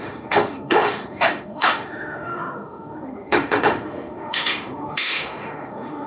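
Spatula stirring cooked spinach in a non-stick frying pan, scraping and clinking against the pan in about four short strokes, followed by a few more clinks and a brief louder scrape of kitchen utensils.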